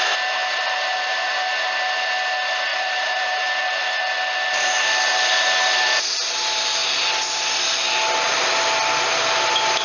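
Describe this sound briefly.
Portable bandsaw cutting mild steel pipe and flat stock: a steady motor whine under the blade's rasp through the metal. The sound changes abruptly several times.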